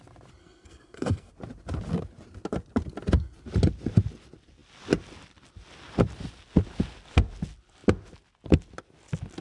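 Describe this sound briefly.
A large plastic trim cover in a car being knocked and pressed into place by hand: a long run of irregular knocks, thuds and plastic clicks.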